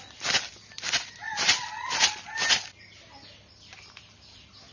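Plastic packet of vermicelli crinkling in repeated strokes, about two a second, as it is shaken out over a bowl, stopping about three seconds in. A rooster crows in the background about one and a half seconds in.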